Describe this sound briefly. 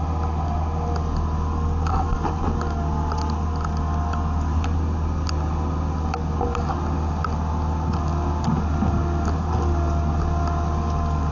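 Wheeled excavator's diesel engine running steadily, with a few short clicks and knocks scattered through it.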